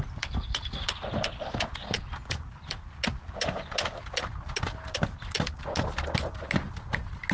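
Hoofbeats of a horse trotting on a sand arena: a steady two-beat rhythm of sharp footfalls, about three a second.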